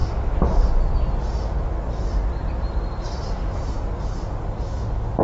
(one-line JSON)
{"title": "Petrašiūnai, Lithuania, churchyard", "date": "2015-08-08 11:50:00", "description": "monastery churchyard. a little bit normalised file. very silent place in itself, but there was some shooting in the distance...", "latitude": "54.88", "longitude": "24.02", "altitude": "64", "timezone": "Europe/Vilnius"}